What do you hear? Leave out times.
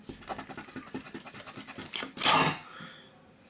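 Pencil working on paper in quick short strokes, with a few louder rubbing scrapes and one sharp click as drawing tools and a plastic stencil are handled on the desk.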